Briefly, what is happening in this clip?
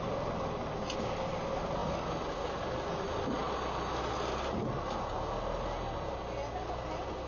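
4x4 pickup engine working under load as the truck crawls over a rutted dirt obstacle, with a few sharp knocks.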